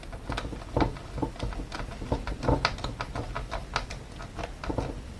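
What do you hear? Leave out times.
Small screws being driven into a drone's plastic undertray with a hand screwdriver, giving irregular light clicks, taps and scrapes as the screwdriver and fingers work against the plastic frame.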